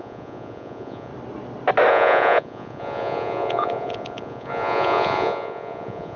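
An approaching NJ Transit train's air horn sounds in blasts: a harsh, loud one about two seconds in, then two longer chord blasts, the last fading away.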